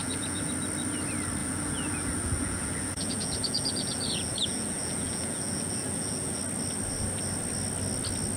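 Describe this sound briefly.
American alligator hatchlings chirping.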